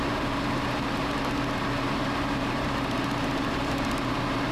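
Steady low hum with a constant hiss, unchanging throughout: background machine noise such as an appliance motor running.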